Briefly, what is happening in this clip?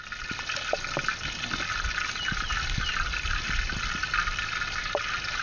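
A cleaver knocking on a wooden chopping board while crushing garlic cloves.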